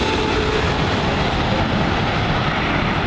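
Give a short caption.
Boeing 777-300ER's GE90 turbofan engines passing low overhead on landing approach.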